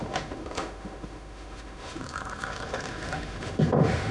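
Liquid poured from a silver pot, a soft trickling hiss, then two sudden knocks near the end, the second louder.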